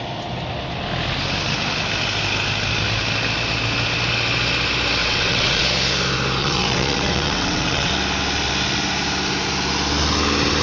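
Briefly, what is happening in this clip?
Diesel tractor engines running steadily under load as tractors pull heavily laden sugarcane trolleys past.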